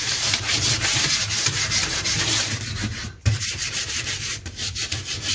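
A damp, crumpled ball of aluminium foil scrubbed rapidly back and forth on a stainless steel sink basin: a gritty rubbing that scours off limescale, with a brief break about three and a half seconds in.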